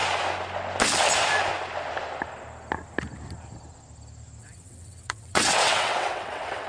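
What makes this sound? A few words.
rifle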